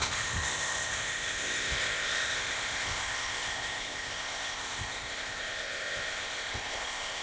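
Graco TC Pro cordless handheld airless paint sprayer running with the trigger held: the pump motor whines steadily over the hiss of the spray. It starts just after the beginning and cuts off shortly before the end as the trigger is released.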